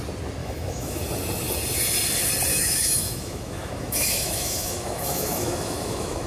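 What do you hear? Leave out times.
Norfolk Southern double-stack intermodal freight train rolling past: a steady rumble of steel wheels on rail.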